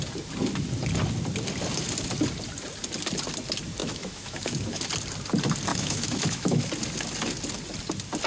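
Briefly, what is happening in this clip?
Freshly caught fish flapping and slapping against the floor of an open boat after being tipped out of a hoop net, with irregular sharp taps and knocks throughout.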